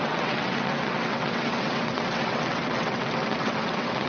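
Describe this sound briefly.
Open-cockpit light aircraft in flight: engine and propeller running steadily, with a strong rush of wind over the microphone.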